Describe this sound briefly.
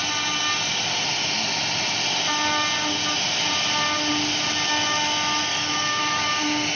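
CNC router spindle running a V-carving bit through a fibreboard (MDF) sheet: a steady high whine and cutting hiss, with a lower hum that keeps dropping out and returning as the bit moves along.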